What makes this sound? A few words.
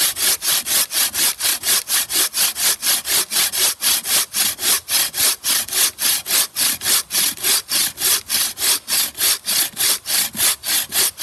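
buck saw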